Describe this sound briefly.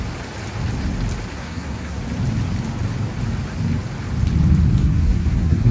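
Steady rain falling.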